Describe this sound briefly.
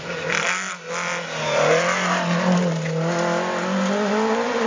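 Rally cars at speed on a gravel forest stage: engines revving hard, the engine note rising and falling through the gears, over the hiss of gravel thrown up by the tyres.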